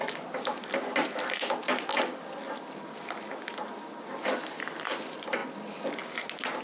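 Plastic spatula stirring roasted chickpeas through thick melted jaggery in a nonstick kadai: soft, irregular scrapes with light clicks as the chickpeas are turned over.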